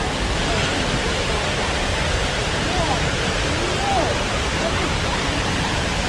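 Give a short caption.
Steady rushing of a small waterfall pouring over rocks into a pool.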